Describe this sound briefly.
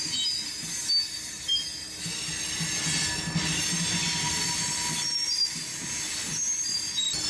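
Freight train rolling past, its steel wheels squealing in thin, high tones that come and go over the steady rumble and rattle of the passing cars.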